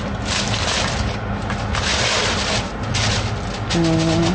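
Aluminium foil being crinkled and peeled off a glass baking dish, a rustling crackle that is loudest about two seconds in. A short voiced sound follows near the end.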